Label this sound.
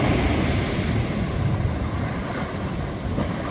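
waves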